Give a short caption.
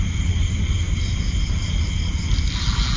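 Night insects chirping steadily in a fast pulsing rhythm over a low steady rumble.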